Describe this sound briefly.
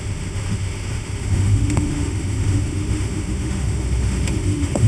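Hummer running low and steady as it crawls over a rough desert dirt trail.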